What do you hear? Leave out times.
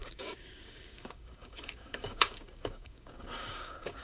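Stiff clear plastic blister packaging being pried open and handled: irregular crackles and clicks of the plastic.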